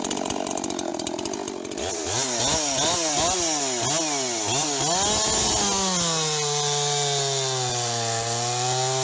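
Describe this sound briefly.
Jonsered 2036 two-stroke chainsaw, modified with full ceramics, ported top and bottom end and a reworked exhaust.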